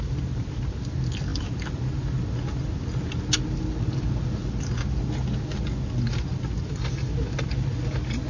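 A person biting and chewing takeout food close to the microphone, with a few short sharp clicks and crunches, the sharpest about three seconds in.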